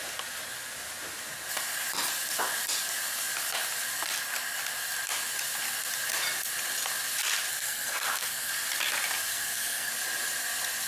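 Scissors snipping and hands working a diecast car out of its plastic blister pack: irregular crinkles, crackles and clicks of stiff plastic, over a steady background hiss.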